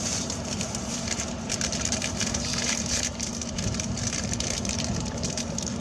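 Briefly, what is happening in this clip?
Running noise of an E353 series electric train at speed, heard inside the carriage: a steady rumble and hiss of wheels on rail with a constant low hum.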